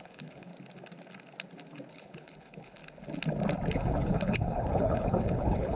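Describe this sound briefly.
Underwater ambience: a constant fine crackling, with three slow swells of low rushing water noise.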